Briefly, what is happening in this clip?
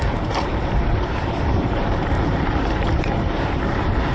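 Mountain bike rolling along a dirt singletrack, picked up by a GoPro action camera: a steady rumble of tyres and rattling bike, with wind buffeting the microphone. A few sharp clicks and knocks cut through.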